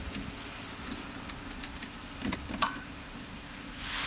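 Scattered light clicks and taps of small plastic and metal parts as a wire is fitted into a switch terminal. A steady hiss starts near the end.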